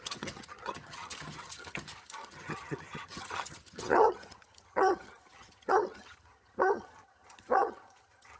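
A dog barking over and over, about one bark a second, starting about three and a half seconds in; before that, scattered light clicks and scuffling.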